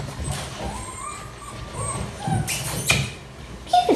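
Golden retriever puppy whimpering faintly a few times in short, thin rising whines, with a brief soft rustle near the end.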